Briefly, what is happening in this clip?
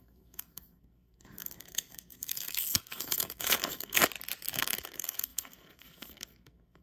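Foil wrapper of a Panini Mosaic football card pack being torn open and crinkled.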